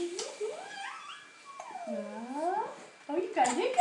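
A baby's wordless vocalizing: several drawn-out calls that glide up and down in pitch.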